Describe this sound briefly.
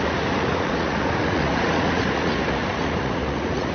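Airbus A330 airliner passing low on final approach.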